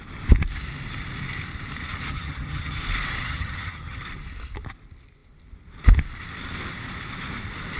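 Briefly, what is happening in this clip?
Skis scraping and sliding over packed snow, with wind rushing over the camera's microphone.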